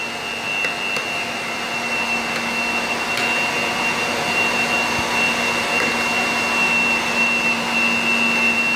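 Steady machine whir, like an electric motor running, with a high whine over a low hum; it cuts off suddenly at the end. A few faint clicks sound over it.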